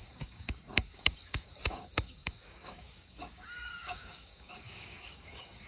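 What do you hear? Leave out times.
Crickets chirring steadily in one high, even band.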